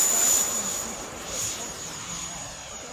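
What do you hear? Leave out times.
Electric ducted fan of an E-flite F-16 RC jet at high power on its takeoff run and climb-out.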